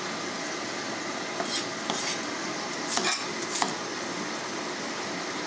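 Cleaver chopping peeled potatoes into chunks on a wooden cutting board: a few sharp knocks around one and a half seconds in and a louder cluster between two and a half and three and a half seconds in. Under them runs a steady hiss from the gas stove, where pork cooks in a lidded wok.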